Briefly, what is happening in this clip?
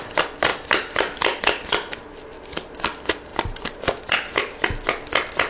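Tarot cards being shuffled by hand.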